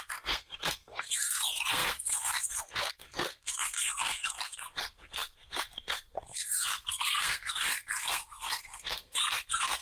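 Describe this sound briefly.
Close-miked crunching and chewing of ice in the mouth: a dense, continuous run of sharp cracks and crackles as the ice is bitten and ground between the teeth.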